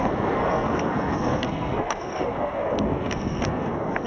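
Airflow buffeting the microphone of a selfie-stick action camera in tandem paraglider flight: a loud, steady rumbling wind noise, with scattered light clicks from the camera and its mount, more of them near the end as a hand reaches for it.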